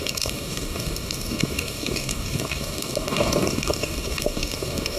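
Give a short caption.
Underwater coral reef soundscape picked up through a GoPro's waterproof housing: a steady hiss with irregular sharp clicks and crackles of snapping shrimp, plus a few brief low sounds.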